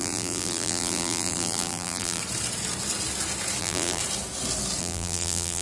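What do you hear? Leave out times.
Maheer Technologies MTR-1325-S CNC router's high-speed spindle milling a block of thermocol (expanded polystyrene foam): a steady, hissy rush of cutting noise that holds at an even level throughout.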